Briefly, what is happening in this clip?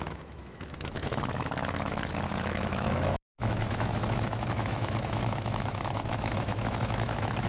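A nitromethane-burning, supercharged V8 drag-racing engine from a Top Fuel dragster or Nitro Funny Car, running loud and steady with a rapid crackle.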